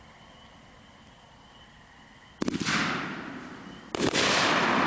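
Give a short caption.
OMG Fireworks 'Pyrocist' 25-shot 500-gram cake firing.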